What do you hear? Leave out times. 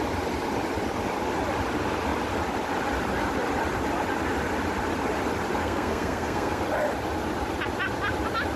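Nyahururu Falls rushing steadily, a dense unbroken wash of falling water.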